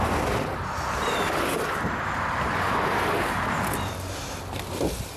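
Road traffic: a passing car whose noise swells and then fades out near the end. A couple of light knocks come just before it dies away.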